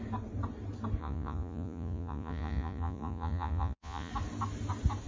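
A chicken clucking in a quick, steady run of short calls, about five a second, over a low rumble. The sound cuts out for an instant about four seconds in.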